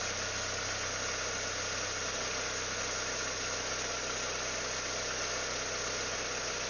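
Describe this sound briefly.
A 1999 VW Passat's 1.8-litre turbo four-cylinder engine idling with a strong steady hiss.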